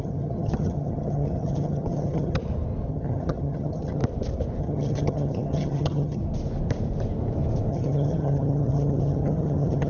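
Basketball play on an outdoor hard court: a steady low rumble on the microphone, with scattered sharp knocks of the ball bouncing and players' feet striking the court.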